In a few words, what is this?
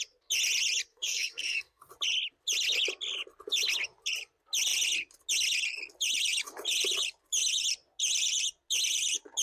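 budgerigar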